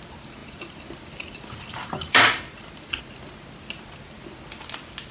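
Close eating sounds of seafood being chewed and handled by hand: scattered light clicks of shell, with one loud, short wet mouth sound about two and a half seconds in.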